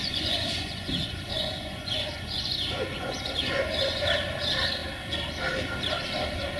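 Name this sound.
bird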